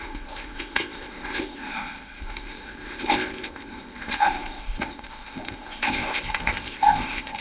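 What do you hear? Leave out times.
Wooden hand-cranked windlass of an old stone well squeaking as it turns, paying out its chain to lower the bucket into the well.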